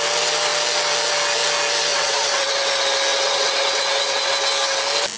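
Electric angle grinder grinding the cut edges of a steel crossmember flush, a steady whine over a harsh grinding hiss. The grinder stops near the end.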